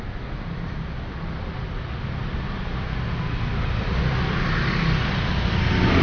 海光新村, East Dist., Hsinchu City - Walking in the old community alley
Walking in the old community alley, traffic sound, Binaural recordings, Sony PCM D100+ Soundman OKM II